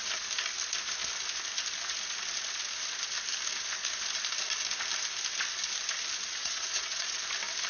Maasvlakte, Maasvlakte Rotterdam, Niederlande - pipeline transporting sand
two akg 411p contact mics on pipe.